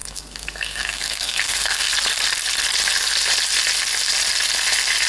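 Fresh curry leaves frying in hot oil in a pan with dried chillies: a hiss with small crackles that builds over the first two seconds, then holds steady.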